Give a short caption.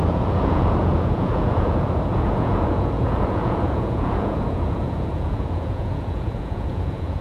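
Train rumbling across a steel railway bridge.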